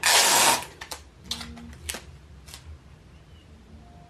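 Sheets of printer paper being slid and pressed flat on a cutting mat: a loud rustle for about half a second near the start, then a few light crinkles and taps.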